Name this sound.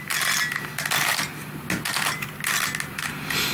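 puzzle cube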